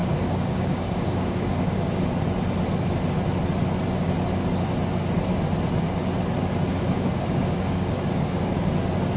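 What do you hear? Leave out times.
Air conditioner running steadily: an even low hum under a constant rush of fan noise, with no changes.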